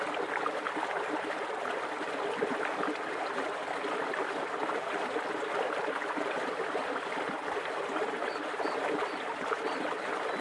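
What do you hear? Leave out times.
Shallow creek flowing fast, a steady rippling babble of running water.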